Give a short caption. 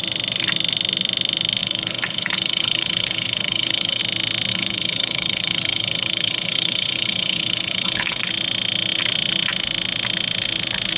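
A steady high-pitched chirring drone.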